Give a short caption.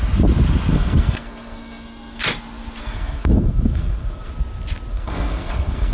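Low wind rumble on the microphone outdoors, broken by abrupt cuts into quieter stretches.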